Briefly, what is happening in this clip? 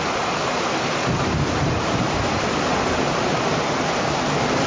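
Heavy thunderstorm rain pouring steadily.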